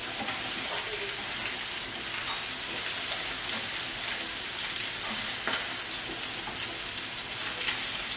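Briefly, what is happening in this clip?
Chicken drumsticks sizzling as they fry in a nonstick frying pan.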